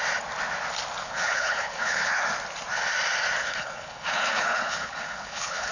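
A man's breathing close to the microphone: soft rushes of breath, roughly one a second, while he walks.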